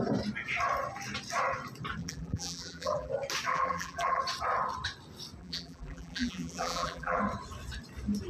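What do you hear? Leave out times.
A dog barking in short, repeated barks throughout.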